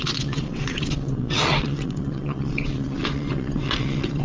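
A person biting into and chewing a piece of butter-dipped lobster tail meat: soft wet mouth clicks and smacks.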